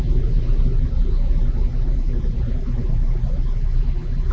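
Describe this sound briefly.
Steady low machine rumble from a Park Industries Saberjet XP CNC bridge saw running just after its blade offset test cut.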